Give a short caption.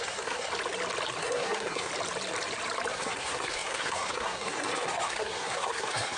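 Shallow mountain stream trickling steadily over stones, with many small bubbling notes throughout.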